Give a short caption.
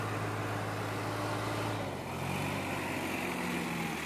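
Sonalika tractor's diesel engine running steadily as it hauls a loaded trolley of soil, growing louder as it comes close.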